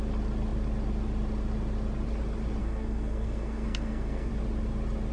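Steady low hum of a car idling, heard inside the cabin, with one faint click about four seconds in.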